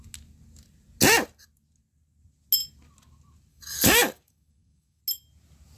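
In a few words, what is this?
vocal sound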